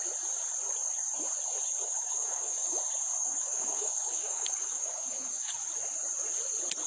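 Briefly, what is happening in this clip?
Steady, high-pitched insect chorus, one unbroken shrill drone.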